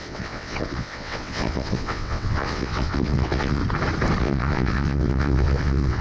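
Mountain bike rolling fast down a rocky dirt trail: tyres crunching over loose stones, with a dense, irregular run of knocks and rattles from the bike over a low rumble that grows louder in the second half.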